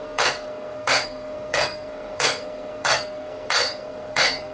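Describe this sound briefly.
Hand hammer striking red-hot steel on an anvil, each blow ringing sharply.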